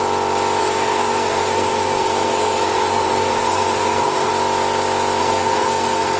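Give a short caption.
A motor-driven machine running steadily: a constant whine with hiss, unchanging throughout.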